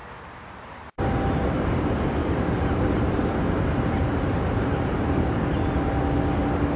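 Steady low mechanical drone with a constant hum, starting abruptly about half a second in after a faint quiet background.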